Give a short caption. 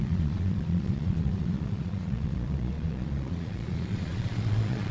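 Steady engine drone of large 90 kW generators running.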